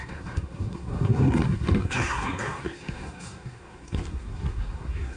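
Indistinct low voices and room noise, with scattered rustles and a few dull knocks, the loudest of them around one and a half seconds in.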